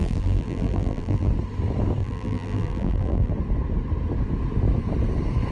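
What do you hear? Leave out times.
City street traffic and road noise heard while riding along the road: a steady low rumble.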